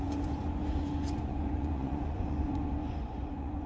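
Steady low rumble of street traffic with a steady engine hum that fades out about three seconds in.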